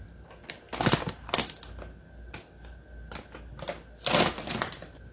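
A plastic bottle set down on a hard countertop with a single knock, then plastic packaging (a laundry-detergent bag and a soft refill pouch) crinkling and rustling in two short bursts as it is handled, with small clicks and taps between.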